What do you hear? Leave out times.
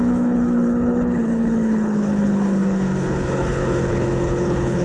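A racing engine running hard, its pitch rising and falling with the throttle and gear changes.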